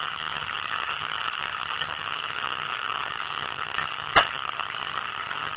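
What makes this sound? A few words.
sizzling meat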